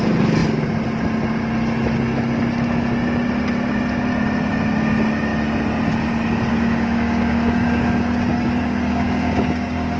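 Vehicle engine running at a steady pace while driving, heard from inside the driver's cab: a steady droning hum over road and engine rumble. The hum drops away near the end.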